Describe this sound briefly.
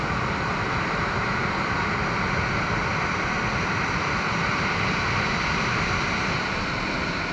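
Surf breaking on a sandy beach: a steady, even wash of wave noise.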